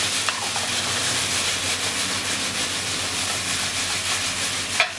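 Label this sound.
frying food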